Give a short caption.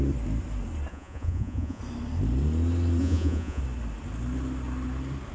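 Street traffic.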